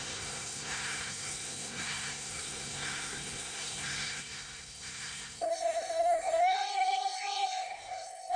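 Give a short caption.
Narrow-gauge steam locomotive 898.01 hissing loudly with escaping steam.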